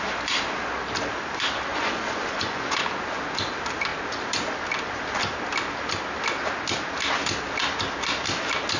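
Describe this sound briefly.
Keys of a Canon Canola L121 nixie-tube desktop calculator being pressed.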